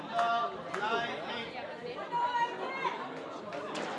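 Chatter of several people in a large echoing hall, with a couple of clearer voices standing out.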